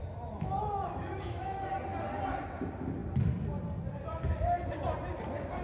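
Players' shouting voices in a large indoor soccer hall, with the thud of a soccer ball being kicked, one sharp strike about three seconds in standing out as the loudest sound and a few lighter knocks around it.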